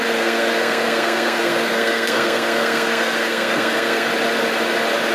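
Steady electrical hum with an even hiss beneath it, and one faint click about two seconds in.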